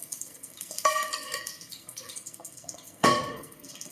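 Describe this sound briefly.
Rendered pork fat being spooned and scraped out of a metal pan into a steel pot, with light scraping and dripping.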